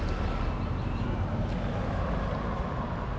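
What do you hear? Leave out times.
City street traffic: a steady low rumble with cars passing now and then, each swelling up and fading away.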